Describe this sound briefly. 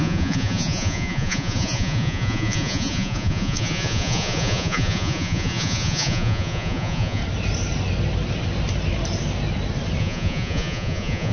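Basil leaves being picked off their sprigs by hand.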